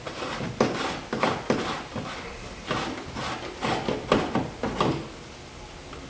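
An oil dipstick being worked into and out of the filler tube on a Polaris Sportsman 500 ATV to check the oil level: a string of short scrapes and knocks of metal and plastic, with a quiet pause near the end.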